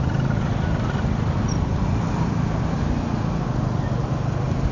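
Boda boda motorcycle taxi's engine running steadily while under way, with road and wind noise over a low hum.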